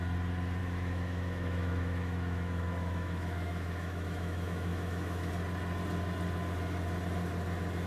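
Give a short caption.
Antonio Carraro TC5800f compact tractor's diesel engine running steadily under load while driving an offset flail mower through grass.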